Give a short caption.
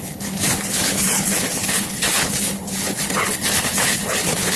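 Dogs' paws crunching and scuffing in snow as they run and dart about, an irregular crackle of many small steps.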